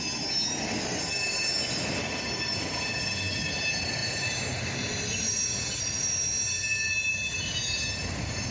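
Freight train cars (tank cars and a covered hopper) rolling steadily past at close range: wheels rumbling over the rails, with thin high-pitched flange squeals coming and going.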